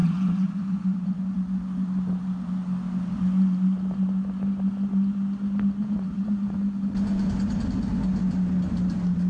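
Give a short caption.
Lamborghini engine cruising at low speed in city traffic, a steady drone that rises slowly in pitch.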